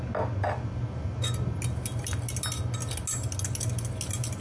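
A metal spoon stirring dressing in a glass measuring cup, clinking quickly and over and over against the glass from about one and a half seconds in.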